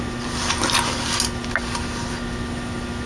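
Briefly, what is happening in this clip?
Opened Maxtor DiamondMax 9 IDE hard drive with a steady hum.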